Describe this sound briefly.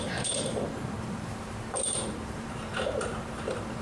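A few light, scattered clicks and taps of metal and plastic parts being handled as a support tool is fitted under a waterjet pump's high-pressure cylinder and its threaded knob is worked by hand, over a faint steady hum.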